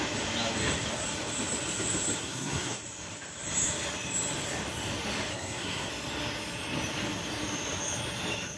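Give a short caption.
Empty cement train's bulk cement wagons rolling past on the adjacent track, a loud uneven rumble and clatter of wheels heard from a moving train's window.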